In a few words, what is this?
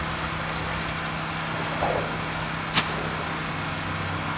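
traffic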